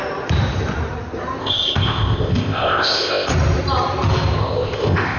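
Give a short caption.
Volleyball rally in a large, echoing gym: repeated thuds of the ball being struck by players' hands and arms and bouncing on the court floor, over a steady background of players' calls and chatter.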